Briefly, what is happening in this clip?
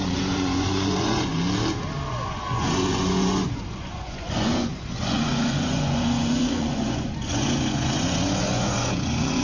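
Monster truck engines revving hard, the pitch climbing and dropping again and again as the trucks accelerate and back off.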